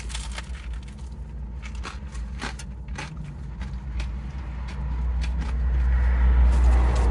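Two people biting into and chewing ftira sandwiches: scattered soft clicks and crunches over a steady low hum. A low rumble swells about four and a half seconds in and eases off near the end.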